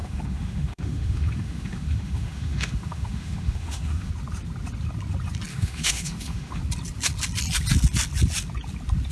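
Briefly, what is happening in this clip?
Steady low rumble of wind buffeting the microphone.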